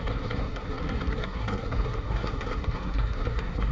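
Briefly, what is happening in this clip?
Vintage aircraft's piston engine running steadily, heard from inside the closed cockpit canopy.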